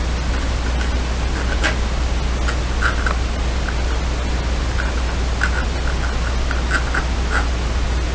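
Pencil sketching on a painting surface in short, light scratching strokes, with a steady low hum underneath.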